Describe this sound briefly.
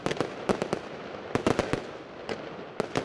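Aerial fireworks display: a rapid, irregular string of shell bursts and sharp bangs with crackling between them.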